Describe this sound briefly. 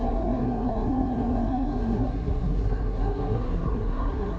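Flat-six engine of a Porsche 986 Boxster S running hard, heard from inside the cabin, its pitch dipping as the car slows for a corner and rising again as it accelerates back up to speed, over steady wind and road noise.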